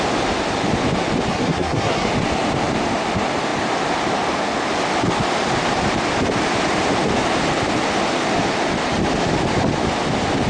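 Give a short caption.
Ocean surf breaking and washing up a sandy beach, a steady rushing noise, with wind buffeting the microphone in frequent short low gusts.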